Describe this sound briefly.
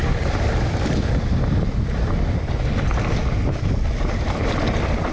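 Wind buffeting the microphone, a steady loud rush heaviest in the low end.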